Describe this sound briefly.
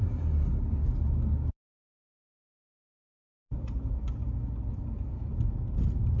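Steady low rumble of a car being driven slowly on city streets.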